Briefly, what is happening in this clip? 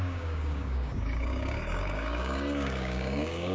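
Mercedes-AMG CLA45's turbocharged 2.0-litre four-cylinder revved repeatedly while standing still, heard from behind at the Armytrix Valvetronic aftermarket exhaust tips. The pitch climbs and falls back several times, and a last, longer rev is held briefly before it drops back toward idle.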